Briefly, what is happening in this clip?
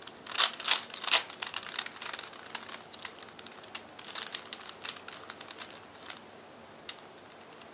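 V-Cube 5x5x5 puzzle's plastic layers clicking and clacking as they are turned by hand in quick runs of moves, broken by quieter pauses between runs.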